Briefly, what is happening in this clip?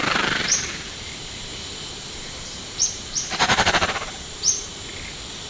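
Nature-ambience soundtrack.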